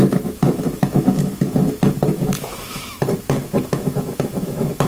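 Pen writing on paper, close up: an irregular run of soft, short scratching strokes.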